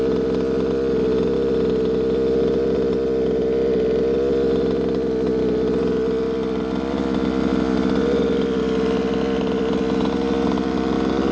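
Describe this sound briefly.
HPI Baja 5SC RC truck's big-bore two-stroke gasoline engine running steadily at a near-constant speed, exhausting through a silenced side-exit pipe.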